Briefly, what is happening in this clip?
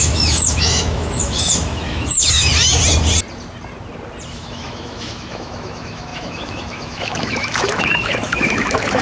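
Songbird chirping: a quick run of sharp, high, downward-sweeping chirps over a low hum.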